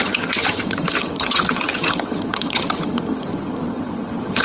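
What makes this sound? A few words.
plastic bag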